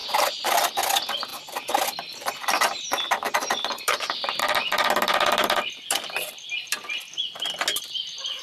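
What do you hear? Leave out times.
Hand work on bamboo: a rapid, irregular run of sharp clicks and knocks.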